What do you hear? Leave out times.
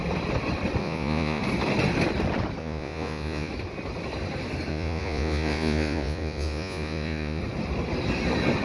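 Freight cars of a passing freight train rolling by close: a steady rumble of steel wheels on rail with clickety-clack over the rail joints, rising and falling slightly, and a thin high wheel squeal running underneath.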